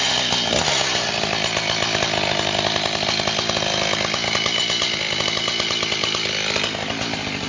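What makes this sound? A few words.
chainsaw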